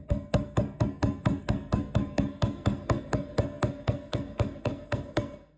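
Claw hammer lightly tapping a steel nail axle into a pine car body: a quick, even run of about two dozen taps, about four a second, that stops shortly before the end.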